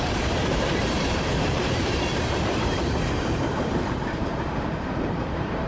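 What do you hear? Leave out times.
Empty grain train of freight cars rolling past, with the steady noise of steel wheels on the rails.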